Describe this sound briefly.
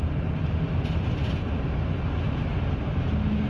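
City bus engine and road noise heard from inside the cabin while the bus drives, a steady low drone.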